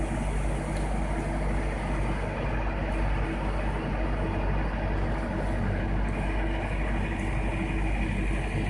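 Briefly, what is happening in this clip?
Idling diesel truck engine.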